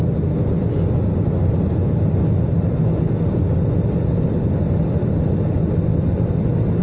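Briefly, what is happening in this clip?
Steady cabin noise inside an Airbus A320 airliner descending on approach: engine hum and airflow rushing past the fuselage, with a constant low drone.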